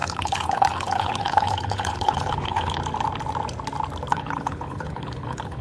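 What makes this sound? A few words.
pouring tea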